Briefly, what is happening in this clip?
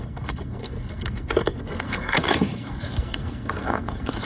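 Jacket fabric rubbing and brushing close against the phone's microphone, with irregular clicks and light knocks from handling.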